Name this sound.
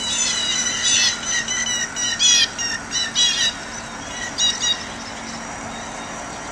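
bird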